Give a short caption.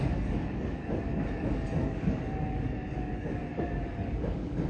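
Running noise of a Yokohama Municipal Subway 3000S train heard from inside the car.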